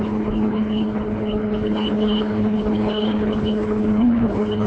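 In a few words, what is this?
jet ski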